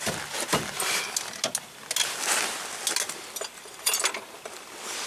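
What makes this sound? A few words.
ratchet wrench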